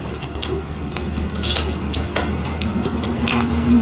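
Close-miked eating sounds: wet chewing clicks and squelches, then fingers squishing rice and curry on a steel plate. A low steady hum comes in near the end.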